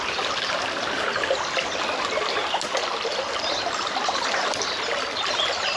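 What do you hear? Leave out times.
Small brook babbling and trickling steadily, with four sharp clicks scattered through.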